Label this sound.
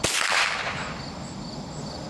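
rifle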